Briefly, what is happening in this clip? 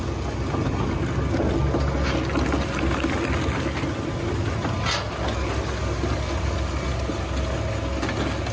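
Plastic shredder running with a steady low hum, with irregular cracks and clatters as it cuts plastic into flakes.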